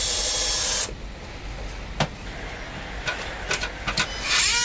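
Cordless drill driver running for about a second as it drives a screw into the wooden brace, then a few light clicks and knocks. Near the end a power tool starts up with a whine that rises and then holds steady as it is set to cut out the ceiling coving.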